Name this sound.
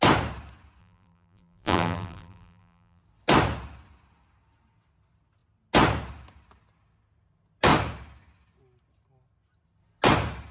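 pistol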